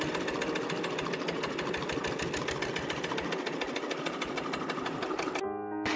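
S301D diesel engine of a homemade tractor running at idle with an even, rapid knocking beat. Near the end it cuts out briefly and then resumes.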